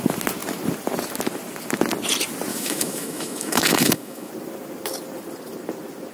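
Scattered crackles and knocks of a person moving about in dry leaf litter, with a louder cluster of knocks about four seconds in, then only a faint hiss.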